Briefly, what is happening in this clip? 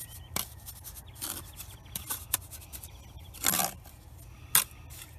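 Steel mason's trowel scraping and spreading wet mortar against red bricks, in short, irregular strokes.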